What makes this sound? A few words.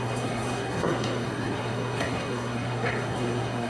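screwdriver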